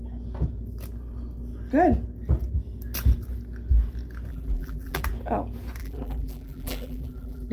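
An egg being tapped and cracked open over a mixing bowl: a run of short taps and cracks of the shell. A brief voice sound comes about one and a half seconds in.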